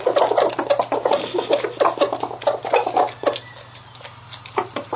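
Roosters clucking in short, soft calls while pecking treats from people's hands, with quick pecking taps. The sounds thin out for about a second after three and a half seconds, then pick up again.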